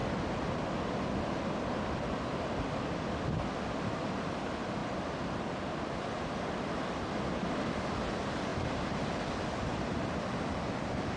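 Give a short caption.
Ocean surf breaking over a rocky lava reef shoreline: a steady, unbroken rush of white water, with wind on the microphone.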